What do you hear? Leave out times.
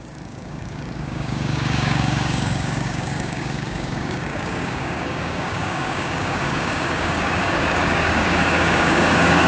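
Heavy diesel trucks passing on a highway: steady engine running under load with tyre and road noise.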